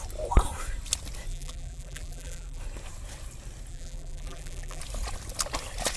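Wet mud squelching and shallow water sloshing as thick mud is shaken out of a sack and trodden underfoot, with a sharp knock about half a second in.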